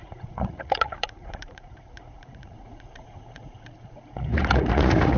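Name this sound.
exhaled bubbles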